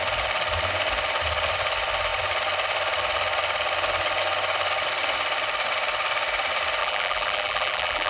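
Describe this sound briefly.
Film projector running: a steady mechanical whirr with hiss and a faint flickering low rumble.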